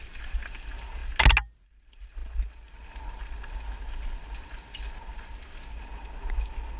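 Mountain bike rolling fast down a dirt trail: a steady low rumble of wind on the microphone and the trail under the wheels. About one and a half seconds in comes one sharp loud knock, then the sound cuts out for about half a second before the rumble returns.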